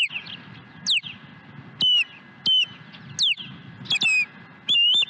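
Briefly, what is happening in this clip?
Osprey calling.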